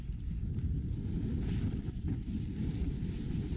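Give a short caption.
Wind buffeting the microphone of a camera moving fast downhill, a heavy steady rumble, over the hiss of sliding and carving on packed, groomed snow that swells and fades with each turn.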